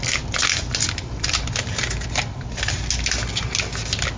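Paper crinkling and crackling in short, irregular rustles as fingers pinch and press folded pleats into an origami model.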